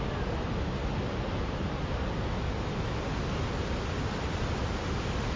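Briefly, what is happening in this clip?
Vazhachal waterfall's water pouring and rushing: a loud, steady, unbroken roar of noise.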